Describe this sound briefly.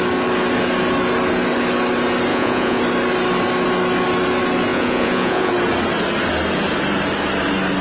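Diesel radial aircraft engine running hard with its propeller turning: a loud, steady drone with several held tones.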